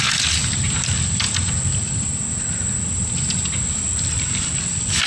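Short rustling, clattering bursts of firewood being gathered and handled: a cluster at the start, a few more about a second in, and the loudest near the end. A steady high-pitched insect drone runs underneath.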